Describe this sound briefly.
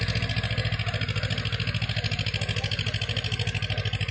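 Tractor's diesel engine running steadily under load while it puddles a flooded rice paddy, churning water and soil into mud before rice planting.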